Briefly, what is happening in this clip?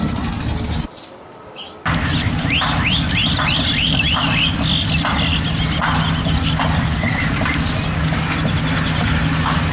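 Small birds chirping in quick runs of short, falling notes, over a low steady rumble.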